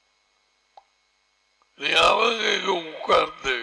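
A man's voice: after a pause of near silence, loud vocal sounds break out about halfway through and run for almost two seconds. There is a faint click about a second in.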